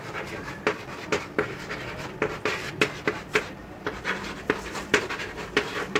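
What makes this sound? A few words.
chalkboard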